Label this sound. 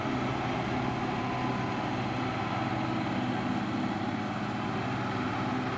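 motor grader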